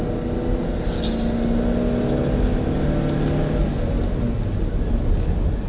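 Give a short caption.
Nissan X-Trail's 2.5-litre QR25DE four-cylinder engine heard from inside the cabin, revving up under hard acceleration from low speed.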